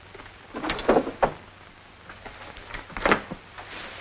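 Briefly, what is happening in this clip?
A wooden dresser drawer being worked, with short wooden clunks and scrapes among a few lighter knocks.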